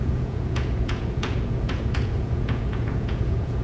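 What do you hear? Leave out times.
Chalk tapping and scratching on a blackboard as a chemical structure is drawn.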